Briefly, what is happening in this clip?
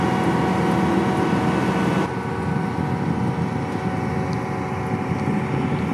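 John Deere T660 combine harvester running while stationary: a steady engine hum with several constant whining tones from the machine.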